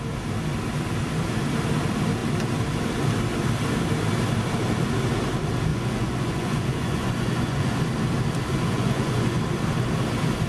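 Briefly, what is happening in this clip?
Steady wind noise of air streaming past the cockpit and canopy of a Windward Performance Sparrowhawk ultralight sailplane in engineless gliding flight, low and even.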